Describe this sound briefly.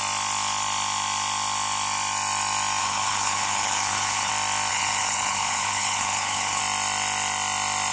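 Battery-powered portable diaphragm air compressor running continuously while inflating a bicycle tyre, a loud, steady hum with a fixed pitch.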